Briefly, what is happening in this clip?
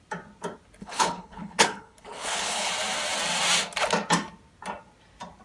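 Cordless drill driving a bolt into a snowblower's chute crank handle bracket, in spurts: a few short clicks and whirs.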